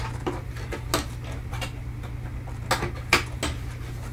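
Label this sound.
plastic rack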